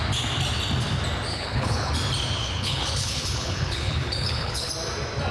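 Basketball game play: a basketball bouncing on the court, with short high squeaks scattered through, typical of sneakers on a hardwood floor.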